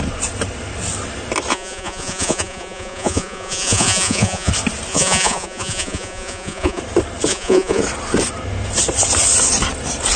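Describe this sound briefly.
Irregular scraping, clicking and knocking of plastic as a cabin air filter is pushed into its housing behind the dashboard and the surrounding plastic parts are worked by hand.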